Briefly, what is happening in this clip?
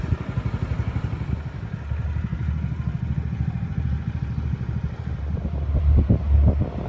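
Small engine of a motorised river raft running steadily, with wind rumbling on the microphone.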